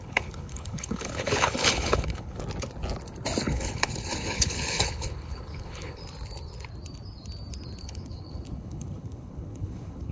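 Wood campfire crackling and popping under a cast-iron Dutch oven being seasoned with oil, with two spells of hissing in the first half; quieter from about halfway on.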